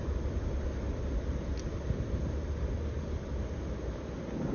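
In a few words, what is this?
wind noise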